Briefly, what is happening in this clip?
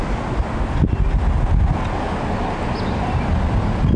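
Wind buffeting the camera microphone: a steady low rumble.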